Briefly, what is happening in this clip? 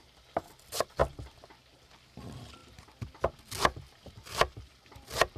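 Kitchen knife chopping a thick peeled white plant stalk into sticks on a wooden chopping block.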